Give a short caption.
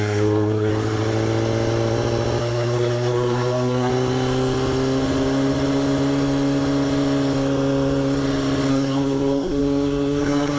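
2005 Kawasaki ZX-6R 636's inline-four engine and exhaust running at steady part throttle under way.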